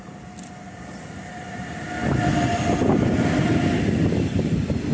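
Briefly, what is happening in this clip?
Freight train approaching, growing steadily louder.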